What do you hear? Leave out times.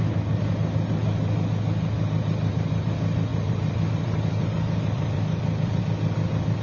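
A large SUV's engine idling steadily, with people talking around it and a few short thumps, likely car doors.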